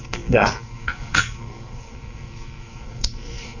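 A few sharp chalk taps on a blackboard in the first second and a half, then one more single sharp click a little after three seconds in.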